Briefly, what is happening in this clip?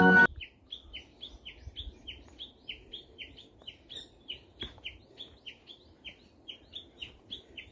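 A bird chirping over and over.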